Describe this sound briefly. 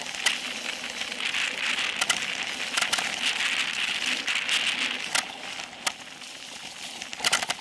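Specialized Epic Pro mountain bike descending fast on dirt singletrack: a steady rushing of tyres on the trail and wind, with frequent irregular clicks and rattles from the bike over bumps.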